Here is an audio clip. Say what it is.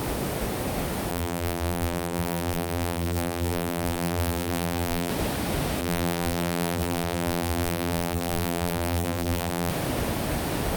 Soundscapes > Nature
2025 09 11 06h00 Foret dominale de Detain-Gergueil - Omni mode h2n Q4
Subject : Ambience recording of the Foret dominale de Detain-Gergueil using a zoom H2n in 4channel surround mode. Here combing the sounds into 2 channels in post. Date YMD : 2025 September 11 at 06:00 Location : Gergueil 21410 Bourgogne-Franche-Comte Côte-d'Or France Hardware : Zoom H2n. With a freezer bag to protect it against rain and a sock over it for a wind-cover. Mounted up a tree on a Small rig magic arm. Weather : Processing : Trimmed and normalised in Audacity, mixed the front L/R and back L/R into this "surround" recording. Notes : Tips : Multiple other recordings throughout the night.